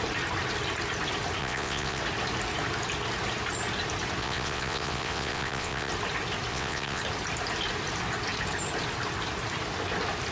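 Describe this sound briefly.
Steady rain falling on a shallow puddle among wet leaves and grass: a dense, even patter of drops splashing into water.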